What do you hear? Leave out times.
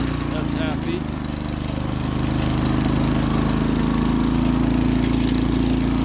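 Honda HS80 snowblower's small engine running steadily after its carburetor was cleaned.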